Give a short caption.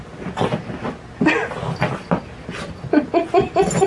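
Wet dog rolling and wriggling on her back on towels over carpet, rubbing herself dry: irregular scuffling and soft thumps of fur against cloth.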